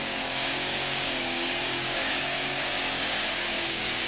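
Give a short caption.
Multi-engine modified pulling tractor running loudly after its pull.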